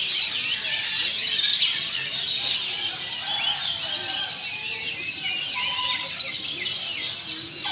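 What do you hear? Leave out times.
Dense chorus of many caged songbirds chirping and trilling at once, high-pitched and unbroken, with a few louder, lower calls standing out now and then.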